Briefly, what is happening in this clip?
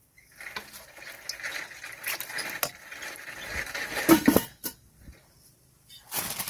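A plastic rice paddle scraping and knocking against a metal cooking pot as cooked rice is scooped out.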